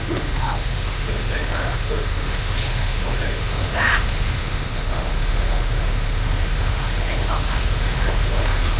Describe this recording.
Fish Market, Sony PCM D50 + Soundman OKM II